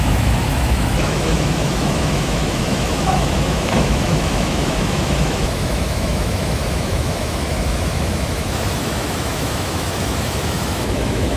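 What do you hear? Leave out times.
Seven-metre river waterfall: a loud, steady rush of falling water, heaviest in the low end, its brightness shifting slightly a few times.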